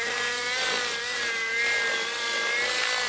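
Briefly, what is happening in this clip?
Outrage Velocity 50 nitro RC helicopter's engine and rotor blades running in flight, the engine note wavering up and down continuously as it is thrown through aerobatic manoeuvres.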